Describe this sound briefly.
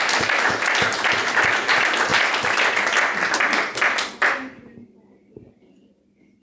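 Audience applauding with dense, even clapping.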